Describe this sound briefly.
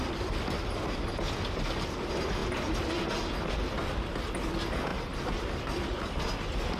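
Amtrak Auto Train autorack cars rolling past: a steady rumble of steel wheels on the rails with a running clickety-clack of many small clicks.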